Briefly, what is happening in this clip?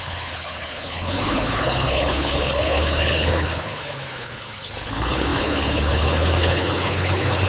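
Caterpillar D6R XL bulldozer's diesel engine working under load, its pitch and power rising and falling as the throttle is worked, with a high whine that climbs and falls over it. The engine note drops off briefly several times.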